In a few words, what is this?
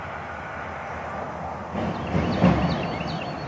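songbird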